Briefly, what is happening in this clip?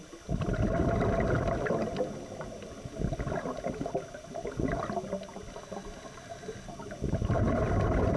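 Scuba diver's exhaled breath through the regulator.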